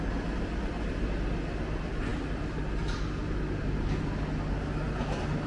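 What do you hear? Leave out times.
Steady low rumble of transit vehicles with a droning hum beneath it, and a few sharp clicks scattered through.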